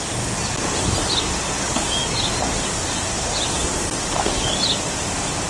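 Small birds chirping outdoors: short high calls repeating about once a second over steady open-air background noise.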